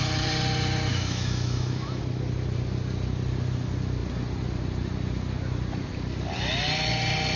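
Petrol string trimmer revving up, easing back to a lower running note, then revving up again about six seconds in, over a steady low rumble.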